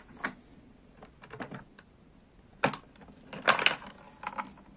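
Hard plastic toy lantern being handled as its clear back flap is pried open: scattered light plastic clicks and clacks, with a quick cluster of them about four seconds in.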